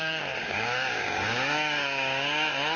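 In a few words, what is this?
chainsaw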